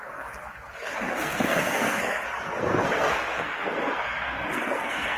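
Small sea waves breaking and washing up over a pebble beach, the wash swelling about half a second in and easing off near the end.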